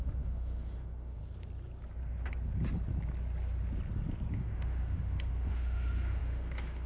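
Fishing boat's engine running at a steady low drone, with wind on the microphone and a few light clicks around the middle.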